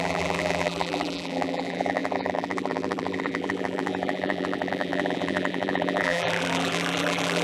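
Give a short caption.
Two-stroke chainsaw running at high throttle while cutting into a squared log, its engine pitch wavering and dipping as the bar loads in the wood.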